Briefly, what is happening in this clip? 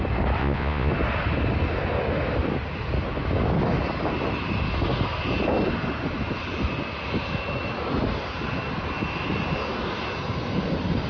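Jet airliners' turbofan engines running on the runway.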